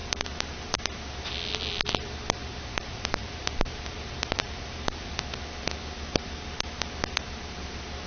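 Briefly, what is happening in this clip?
Crackle of an old recording transfer.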